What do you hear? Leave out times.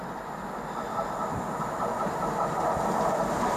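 A train passing on the line.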